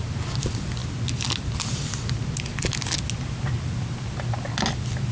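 Hockey card pack wrapper crinkling and tearing as it is opened, with a scatter of small crackles in the first three seconds and one sharper click about five seconds in.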